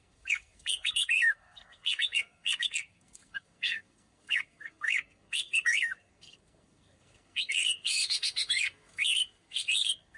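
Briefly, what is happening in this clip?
Red-whiskered bulbul singing: bursts of quick, sharp whistled notes in repeated phrases, separated by short pauses, with a few lower, rougher notes among them.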